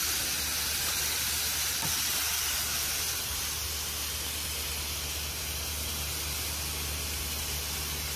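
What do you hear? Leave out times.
Chicken pieces sizzling steadily on the hot iron cooktop of a wood-burning stove.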